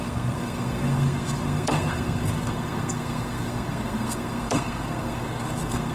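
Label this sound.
axe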